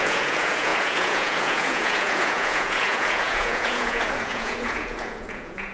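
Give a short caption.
Audience applauding.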